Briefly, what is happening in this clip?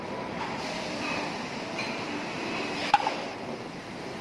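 Steady restaurant background noise.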